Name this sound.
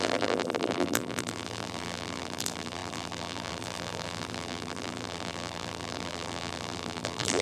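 lathe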